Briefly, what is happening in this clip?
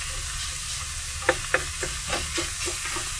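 Wooden spoon stirring crumbled sausage and diced vegetables in a frying pan: irregular light clicks and taps of the spoon against the pan.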